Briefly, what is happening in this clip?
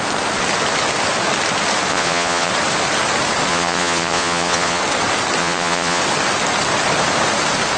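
Steady rain falling, an even, unbroken sound of many drops that neither builds nor eases.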